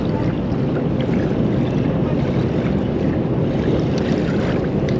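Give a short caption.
Small waves lapping at a shoreline with wind on the microphone, a steady rushing, broken by a few sharp clicks.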